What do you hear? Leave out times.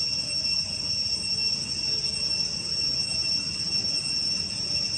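Insects droning steadily in the forest, a high, unbroken whine that does not change, with a faint low rumble underneath.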